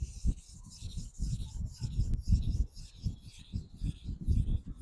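Nakiri kitchen knife blade being pushed and drawn along a King 1000-grit whetstone, a rhythmic rasping scrape of steel on stone at about two strokes a second, polishing out scratches and bringing out the cladding line.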